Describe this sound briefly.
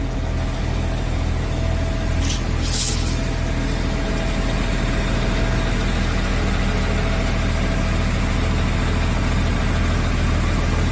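Scania S tractor unit's diesel engine idling steadily, a deep even drone.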